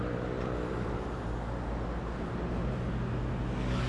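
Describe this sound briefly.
Road traffic: motor vehicles running past on a highway.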